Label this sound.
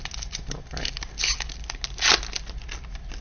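card pack wrapper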